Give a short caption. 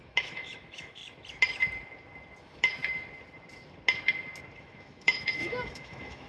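Metal striking metal.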